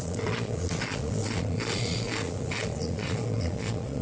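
A person biting into and chewing a crisp Oreo sandwich cookie: irregular faint crunches, a few a second, over a steady low hum.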